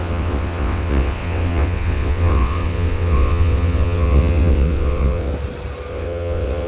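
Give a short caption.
Heavy diesel trucks and buses running in a ferry queue: a steady low engine rumble that swells louder a couple of times.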